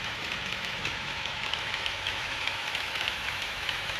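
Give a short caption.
HO-scale model train, an SBB Re 4/4 IV locomotive model hauling passenger coaches, running on the layout's track.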